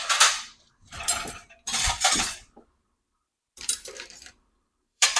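Stainless steel forks, spoons and a knife clinking against each other and against a ceramic plate as they are handled and laid down, in five short clattering bursts.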